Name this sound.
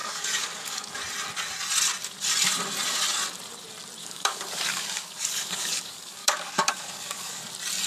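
frying meat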